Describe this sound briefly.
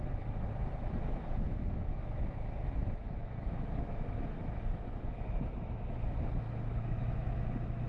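Kawasaki Versys 650 parallel-twin engine running steadily as the motorcycle climbs a winding hill road, heard from the rider's seat with wind buffeting the microphone.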